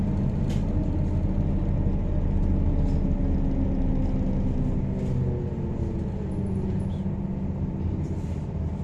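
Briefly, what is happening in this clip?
Inside a MAZ-103T trolleybus under way: a steady low hum and road rumble.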